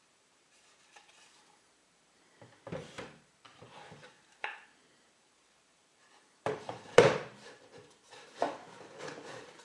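Small wooden trays handled and set down on a tabletop: a run of hollow wooden knocks and clatters with some sliding and rubbing between them, the loudest knock a little past the middle.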